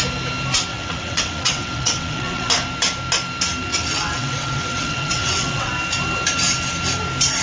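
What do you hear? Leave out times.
Metal spatula scraping and knocking against an aluminium kadai.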